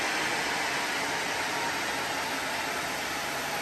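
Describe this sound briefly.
Mazda BT-50 diesel ute running on a chassis dynamometer during a power run, under the steady rush of a large cooling fan.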